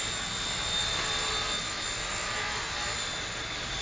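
Steady whooshing hiss of room noise with a few faint high steady tones, unchanging throughout.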